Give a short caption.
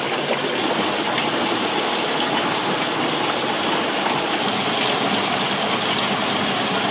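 Shallow mountain stream with barely any flow, trickling and splashing over rocks, with thin strands of a small waterfall spattering onto stone. The steady rush changes abruptly in loudness and pitch several times.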